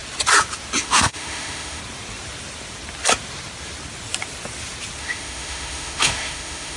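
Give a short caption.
Thick fluffy slime being kneaded and poked by hand, giving scattered soft pops and crackles as air pockets burst.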